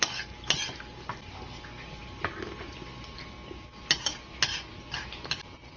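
Metal spoon scraping and clinking against a bowl of thick chocolate rice porridge (champorado) while eating, in a few short groups of sharp clicks.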